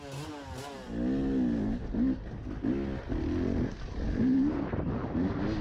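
Enduro dirt bike engine revving up and down in quick throttle blips, about once a second, as it is ridden over rough, rocky ground.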